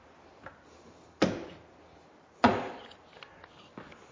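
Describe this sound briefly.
Clamps being taken off a wooden boat's coaming.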